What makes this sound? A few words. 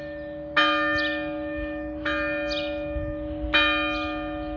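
church bell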